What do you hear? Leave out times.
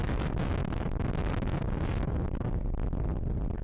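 Wind buffeting the microphone of a camera mounted on a moving bicycle: a loud, steady, low rumbling rush.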